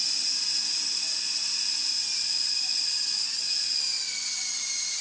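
Electric motors and rotors of a 3-channel Volitation toy RC helicopter in flight, giving a steady high whine, its pitch sinking a little near the end.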